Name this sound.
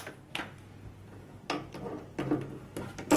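screwdriver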